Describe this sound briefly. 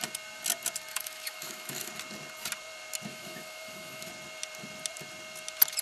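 Metal dust-collection ducting and fittings being handled and fitted overhead: scattered light metallic clinks and knocks over a steady faint hum, with the background hum changing abruptly a few times.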